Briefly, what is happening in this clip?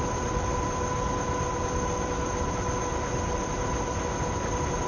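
Steady aircraft engine noise: an even rushing with a constant whine held at a few fixed pitches.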